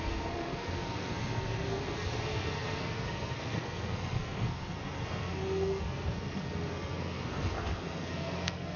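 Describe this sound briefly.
KiHa 125 series single-car diesel railcar pulling away from a station platform. Its diesel engine revs up in steps as it accelerates, and its wheels click over rail joints as it passes and moves off.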